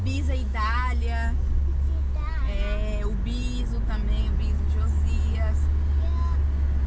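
Steady low road-and-engine rumble heard inside the cabin of a moving car, with voices talking over it in the first half and again near the end.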